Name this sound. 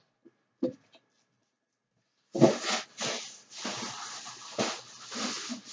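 plastic bag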